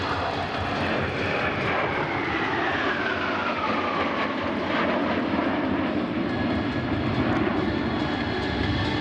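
Jet noise of a formation of four Sukhoi Su-35S fighters flying past. A high engine whine falls steadily in pitch from about one and a half to four and a half seconds in as the formation passes, and the deep rumble grows louder toward the end.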